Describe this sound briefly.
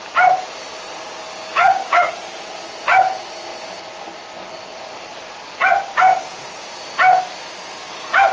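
West Highland white terrier barking: short, sharp barks in quick runs of two to four, repeated again and again.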